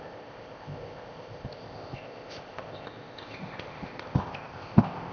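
Table tennis rally: the celluloid ball clicking lightly off paddles and table, then two sharp, loud hits about two-thirds of a second apart near the end, over a low steady hall hum.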